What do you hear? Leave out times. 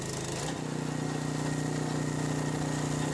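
Ryetec Eco 80 log splitter's 6.5 hp petrol engine running steadily.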